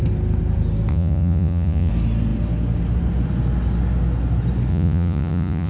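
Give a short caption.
Steady low rumble of a moving road vehicle.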